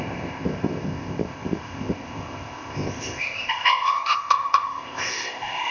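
Low muffled rustling and murmur, then from about three seconds in high-pitched squealing laughter with a few sharp clicks.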